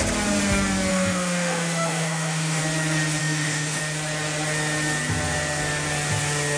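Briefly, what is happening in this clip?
Electric orbital sander running against the face of a laminated wooden keel knee, lightly sanding off the marks left by the planer.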